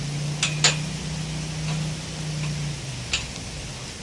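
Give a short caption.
A few sharp clicks of metal on metal, irregularly spaced, as hands fit a bolt and nut into the joint between the greenhouse's steel truss and bow tubes.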